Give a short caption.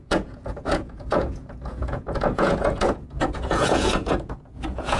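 Hands handling a clear one-piece polycarbonate weather shield and pulling an electrical cable through it: irregular plastic clicks, knocks and rubbing.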